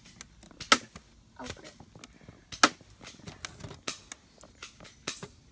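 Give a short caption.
Airsoft gunfire.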